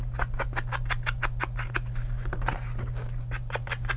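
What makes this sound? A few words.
ink blending tool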